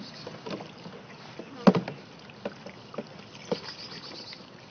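Water pouring from a plastic bucket into a plastic children's water table and splashing, with several sharp knocks of toys and cups against the plastic; the loudest knock comes about two seconds in.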